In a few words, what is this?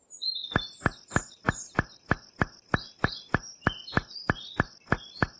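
knocking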